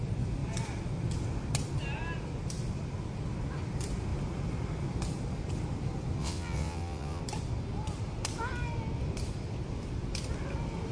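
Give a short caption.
A kicked shuttlecock passed back and forth in a rally.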